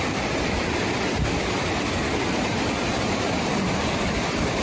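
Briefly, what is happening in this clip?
Walupt Creek Falls, a large cascading waterfall, rushing in a loud, steady roar of falling water.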